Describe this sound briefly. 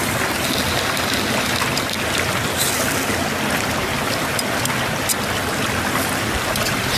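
Beef steak sizzling on a fire-heated river stone: a steady hiss with scattered crackles and pops.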